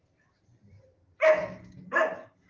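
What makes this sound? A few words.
dog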